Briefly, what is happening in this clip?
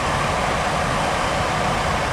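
Heavy diesel machinery, a wheel loader and a truck, running steadily at work.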